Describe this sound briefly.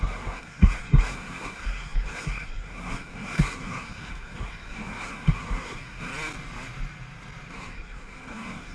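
Motocross bike engine revving up and down over and over as it rides sandy whoops.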